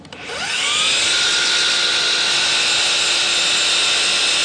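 DeWalt FlexVolt 12-inch sliding miter saw's brushless motor spinning up with a rising whine about half a second in, then running at a steady pitch as its 60-tooth blade cuts through MDF.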